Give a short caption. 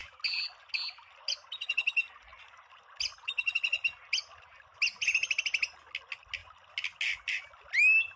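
White-rumped shama (murai batu) singing continuously: loud whistled phrases, quick upward-sweeping notes and fast rapid-fire chattering bursts ("tembakan"), over a steady hiss.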